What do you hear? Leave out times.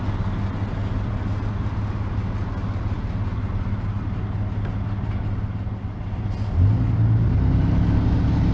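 Heavy diesel engine of a concrete mixer truck running low and steady among passing road traffic.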